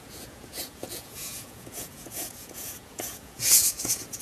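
Pencil drawing on paper: a run of short, faint scratching strokes, with one louder stroke near the end.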